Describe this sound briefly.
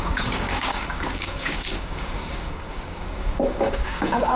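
Water splashing and dripping as a small plastic mug is dipped into and poured out over a plastic tub of water.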